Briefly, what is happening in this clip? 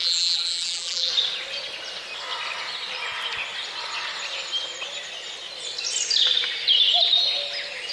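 Several songbirds singing at once.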